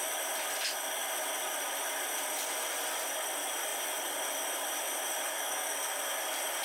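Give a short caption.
Homemade propane foundry furnace running, its burner giving a steady, even rushing hiss.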